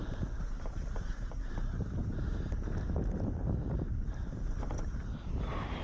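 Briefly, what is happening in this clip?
Mountain bike descending a dirt singletrack at speed: heavy wind rumble on the microphone over the tyres running on dirt, with frequent knocks and rattles from the bike over bumps and a few brief squeals.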